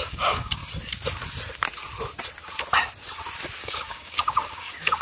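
Close-up eating sounds: chewing and wet mouth smacks of rice biryani, with light clicks and scrapes of coconut-shell spoons in shell bowls.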